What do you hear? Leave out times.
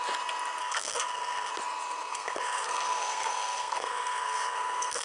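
Electric arc welding on a steel socket: the arc gives a steady crackle and hiss with a faint steady whine.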